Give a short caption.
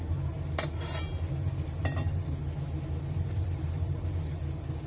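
Steel pot clinking against a steel plate as jaggery syrup is poured onto flour.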